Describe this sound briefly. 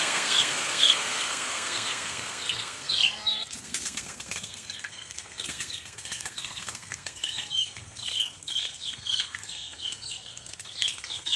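Steady rain falling on leaves and roofing.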